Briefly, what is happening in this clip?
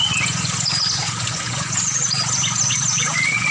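Brown-chested jungle flycatcher (SRDC) singing: many short high chirps and quick trills, over the steady rush of a flowing stream.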